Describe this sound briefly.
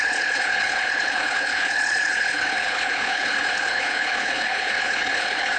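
Motor of a radio-controlled model boat running steadily, heard as a loud, high, unbroken whine right beside the deck-mounted camera.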